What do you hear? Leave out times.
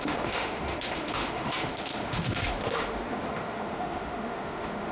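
Trading-card box and foil card pack being handled.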